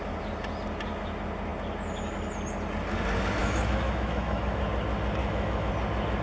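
Taiwan Railway R159 diesel-electric locomotive's engine running at a standstill as a steady low hum. About three seconds in, the engine note steps up and gets louder, with a brief hiss.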